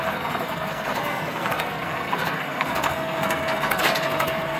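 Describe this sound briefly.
JCB backhoe loader running with a steady whine.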